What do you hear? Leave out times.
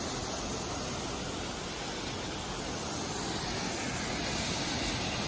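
Waterfall pouring over a sandstone ledge close by: a loud, steady rush of falling water.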